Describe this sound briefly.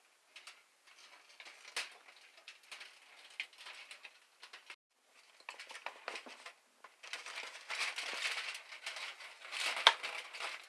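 Aluminium foil crinkling and crackling as it is handled and pulled back on disposable foil pans.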